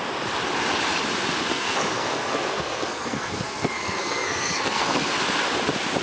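Ocean surf breaking and washing up a sandy beach in shallow water: a steady rush of waves.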